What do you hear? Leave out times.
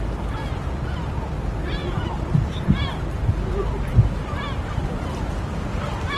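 Waterfront city ambience: many birds giving short calls over a steady low rumble of traffic.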